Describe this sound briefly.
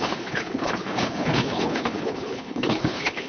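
Irregular knocks, thuds and footsteps as fishing gear is handled and set down on a wooden dock, with a few bird chirps.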